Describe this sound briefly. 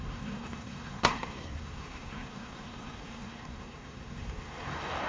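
Chicken curry in coconut milk sauce sizzling and bubbling in a metal pan.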